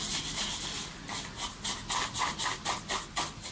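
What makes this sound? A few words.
shaving brush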